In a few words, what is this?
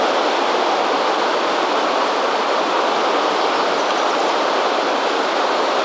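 river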